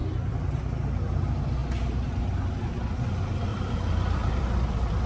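A bus engine idling with a steady, deep hum close by.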